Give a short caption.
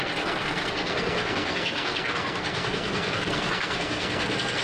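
Two R class steam locomotives hauling a heavy train past on an upgrade, exhaust chuffing steadily over rail noise.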